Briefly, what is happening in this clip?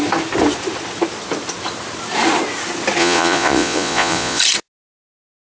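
Room sound with scattered light knocks and faint indistinct voices.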